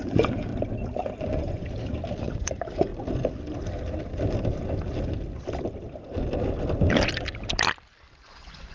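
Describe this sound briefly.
Muffled underwater rumble and gurgling of water moving around an action camera held below the surface, with scattered sharp knocks.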